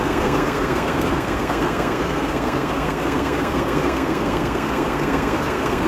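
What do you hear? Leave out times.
Heavy rain falling steadily, an even rush of sound that does not let up.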